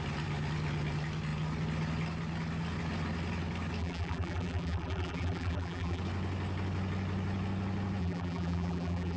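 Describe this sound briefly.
1967 Ford Mustang GT Fastback's original V8 idling steadily.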